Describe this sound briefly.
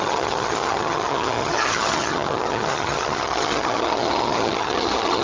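Skateboard wheels rolling over pavement, a steady rolling noise broken by sharp clacks and scrapes from tricks and landings.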